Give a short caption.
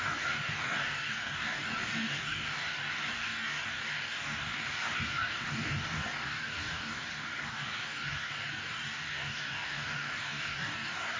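Steady hiss of heavy, wind-driven rain.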